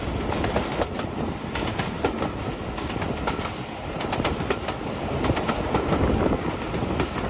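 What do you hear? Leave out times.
Passenger train hauled by a Class 52 'Western' diesel-hydraulic locomotive running at speed, heard from an open window of the leading coach. Continuous rail running noise, with the wheels clicking over the track again and again.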